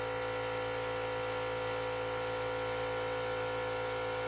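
Small workshop air compressor running steadily, its motor and pump making an even, unchanging hum.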